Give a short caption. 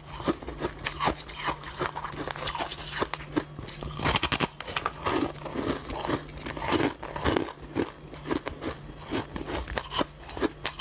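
Biting and chewing a slab of packed shaved ice, with dense, irregular crunching throughout.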